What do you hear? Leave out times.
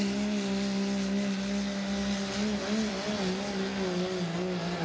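Turbocharged diesel pickup engines running flat out under heavy load while pulling a sled, with a high turbo whistle over the engine note.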